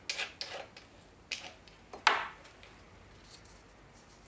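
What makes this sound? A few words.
palette knife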